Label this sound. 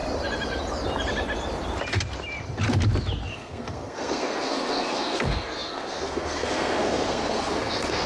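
car door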